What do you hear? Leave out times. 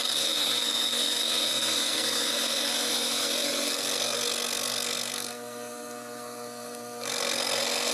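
Sherline benchtop milling machine running with a steady high whine as its cutter faces a plain steel plate.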